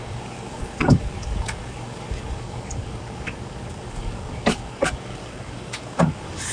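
A knife and squid knocking and slapping on a cutting board while squid is cleaned, several separate sharp knocks about a second apart. Near the end a tap comes on and water runs with a loud hiss.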